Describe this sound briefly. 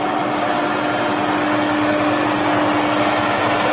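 Manual lathe running in reverse at its lowest spindle speed to back a spiral tap out of a blind hole, the tap held in a drill chuck in the tailstock.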